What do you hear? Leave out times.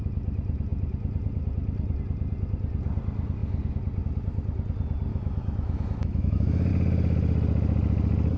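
Motorcycle engine running at low road speed, recorded close on the bike.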